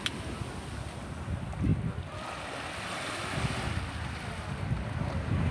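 Wind buffeting the microphone with a low rumble, over small waves lapping on a sandy shore; a wave washes up onto the sand near the end.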